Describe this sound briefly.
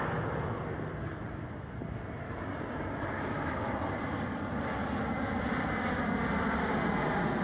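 Boeing C-17 Globemaster III flying overhead, its four turbofan engines making a continuous rumble with a thin steady whine. It grows steadily louder as the aircraft comes closer.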